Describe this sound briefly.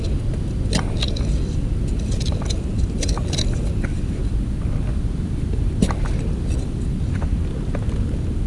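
Scattered short knocks, scrapes and rustles over a steady low rumble.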